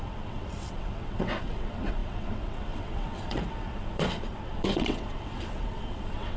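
A handful of sharp knocks and clicks over a low steady hum. The loudest is a single knock about three and a half seconds in, followed a second later by a quick double knock.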